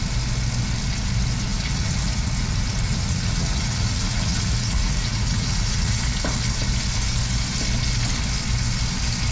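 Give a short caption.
Breaded catfish pieces deep-frying in hot oil in a cast iron pot, giving a steady sizzle, with a low steady hum underneath.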